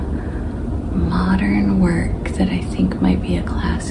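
A woman speaking softly under her breath: a few quiet murmured words or a thinking "hmm", well below her normal talking voice.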